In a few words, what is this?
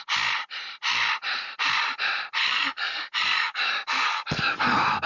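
breathing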